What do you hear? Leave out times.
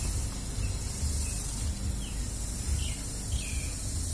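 Outdoor ambience: a steady low rumble and hiss.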